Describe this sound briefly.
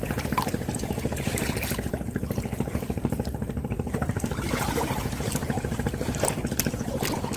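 Seawater lapping and splashing among concrete breakwater blocks over a steady low rumble.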